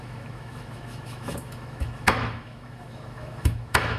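Chinese cleaver chopping raw chicken on a wooden cutting board: several sharp chops, the loudest a little over two seconds in and two close together near the end.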